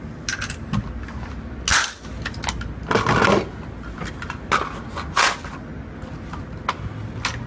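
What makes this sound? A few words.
rifle action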